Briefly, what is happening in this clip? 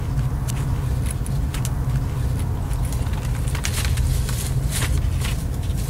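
Close handling sounds of fingers twisting animal hair into yucca-fibre cordage: soft, irregular rustling and small crackles of fibre. A steady low rumble runs underneath.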